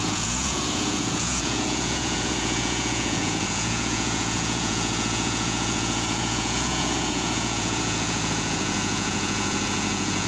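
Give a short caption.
Massey Ferguson tractor's diesel engine running steadily while its hydraulics tip a fully loaded trailer of soil; the engine note shifts a couple of times.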